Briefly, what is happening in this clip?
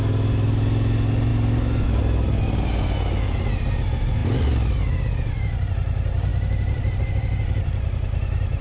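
Motorcycle engine heard from the rider's seat while riding, its pitch falling and rising several times as the bike slows and speeds up, over a heavy steady rumble of wind and road noise.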